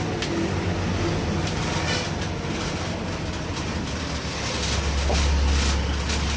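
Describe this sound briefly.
Bus engine and road noise heard from inside the cabin while driving, a steady drone.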